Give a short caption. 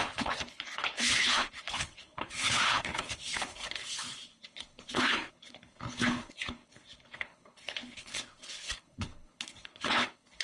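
A sheet of paper being folded by hand on a cutting mat: irregular rustles and short sliding swishes as the paper is turned over and the creases are pressed down, many separate strokes with short gaps between them.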